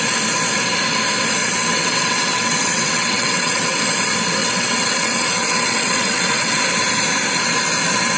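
Handheld gas torch burning with a loud, even hiss of the flame, heating a copper tube joint at a refrigerator compressor for brazing.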